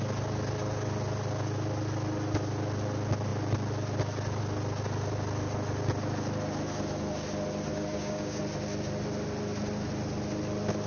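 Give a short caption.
Airboat engine driving its large air propeller, running loud and steady at an even pitch while the boat cruises across the water.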